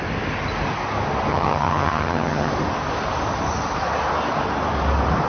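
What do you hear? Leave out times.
Steady road traffic noise from cars on a multi-lane expressway below, a mix of tyre hiss and engine rumble that swells gently as vehicles pass.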